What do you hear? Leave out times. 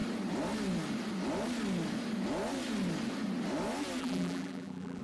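Benelli Tornado 900 Tre's 900 cc inline three-cylinder engine idling steadily.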